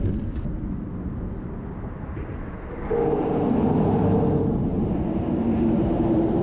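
Steady rumble of road traffic on the bridge overhead, growing louder about three seconds in as a vehicle crosses and adds a steady hum.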